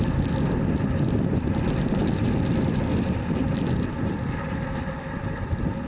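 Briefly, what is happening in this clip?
Wind buffeting the microphone of an action camera on a bicycle moving at speed.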